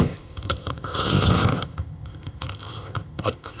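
A box cutter slitting open a cardboard shipping case: the blade scraping and tearing through the tape and cardboard, with a run of sharp clicks and taps.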